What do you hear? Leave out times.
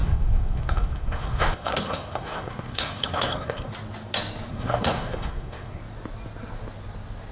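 Hand-tool work on high-tensile electric fence wire being joined and crimped: scattered sharp clicks and ticks.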